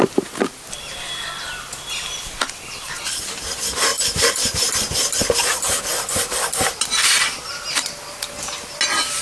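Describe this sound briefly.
Scattered clinks, taps and scrapes of cooking utensils: a metal spatula against an iron griddle and the lid of a plastic casserole being handled.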